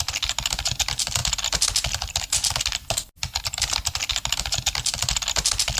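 Fast typing on a keyboard: a dense run of rapid clicks, broken once by a short gap a little past the middle.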